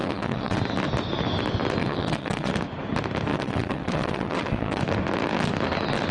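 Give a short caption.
A dense fireworks barrage: a continuous rattle of bangs and crackling from many shells bursting at once.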